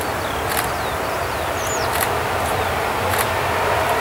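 Boeing 737-400's CFM56 jet engines idling as it taxis, heard faintly as a steady hiss with a thin whine, growing slightly louder toward the end. Small birds chirp briefly a few times over it.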